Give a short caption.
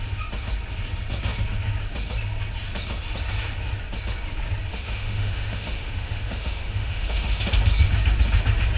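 Freight train of enclosed car-carrier wagons rolling past close by, wheels clattering over the rail joints over a steady low rumble.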